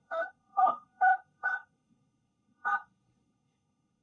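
Touch-tone keypad tones: five short two-pitch beeps in quick succession, then one more about a second later, keying a PIN followed by the pound key at an automated conference-call prompt.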